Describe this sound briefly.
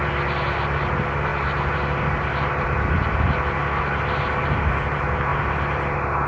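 An engine running steadily at a constant speed, an even drone that does not change, with a couple of short clicks over it.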